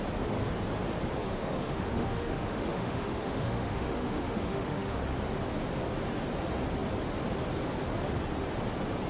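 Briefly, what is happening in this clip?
Silt-laden floodwater of the Yellow River pouring over Hukou Waterfall in flood: a steady, unbroken rush of water with no let-up.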